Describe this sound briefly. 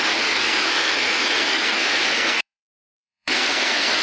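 Waterfall rushing over rocks, a steady loud roar of falling water.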